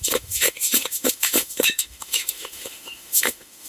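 Small masala-coated fish being shaken and tossed in a metal bowl: a quick, irregular run of wet slaps and taps of the fish against the metal, several a second.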